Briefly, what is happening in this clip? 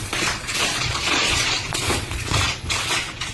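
Red plush crinkle toy being chewed, shaken and dragged by a puppy: irregular crinkling and rustling of the crackly material inside.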